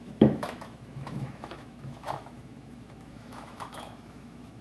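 Handling noises from a phone on a tabletop: a sharp knock about half a second in, then a few lighter clicks and rubs as the iPhone 6 Plus is picked up and its screen wiped with a cloth.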